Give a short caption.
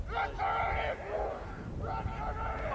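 Players shouting on the field before a kickoff.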